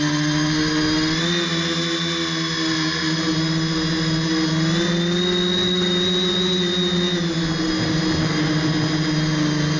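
Tricopter's three brushless motors and 10x4.5 propellers humming steadily, with a pitch that rises and falls a little several times as the throttle changes.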